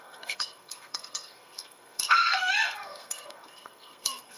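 Kibble and a small dog's paw clinking against a stainless steel bowl in quick, irregular taps as he flicks pieces out one at a time. About two seconds in, another dog in the background whines once, rising and falling, and this is the loudest sound.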